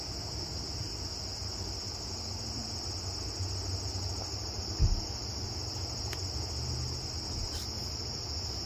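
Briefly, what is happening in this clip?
Crickets singing in a steady, continuous high-pitched trill.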